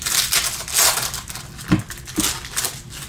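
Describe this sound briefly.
Trading-card pack wrappers crinkling and being torn open by hand.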